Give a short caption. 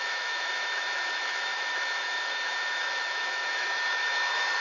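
Laser engraving machine running while it engraves dots into an acrylic light guide panel: a steady whir of fans and air.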